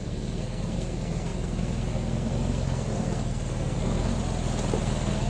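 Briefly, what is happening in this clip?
Ford Model T's four-cylinder engine running on the move, growing steadily louder.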